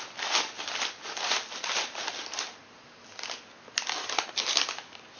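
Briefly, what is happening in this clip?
A plastic snack bag of pretzel chips crinkling as it is handled.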